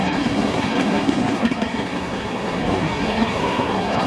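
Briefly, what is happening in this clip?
A Humsafar Express rake of passenger coaches running past at speed: a steady rumble of wheels on rail with rhythmic clatter over the rail joints.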